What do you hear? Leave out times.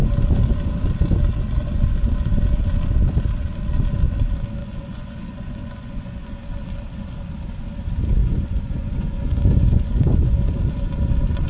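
Fire whirl burning in a metal drum TLUD stove.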